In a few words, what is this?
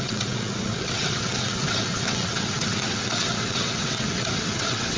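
cordless drill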